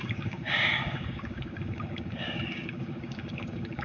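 Water splashing and trickling around a person wading chest-deep, with a splash about half a second in and a fainter one later.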